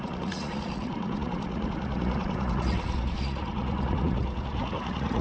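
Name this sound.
boat engine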